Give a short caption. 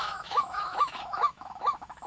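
White-breasted waterhen calling.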